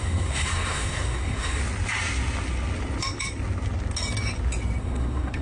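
Beaten eggs sizzling softly as they set in a hot greased frying pan, with a few sharp clinks of a fork against the ceramic bowl about three seconds in.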